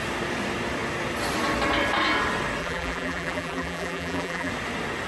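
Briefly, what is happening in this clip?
Seydelmann K604 vacuum bowl cutter raising its hydraulic cover: a steady mechanical hum.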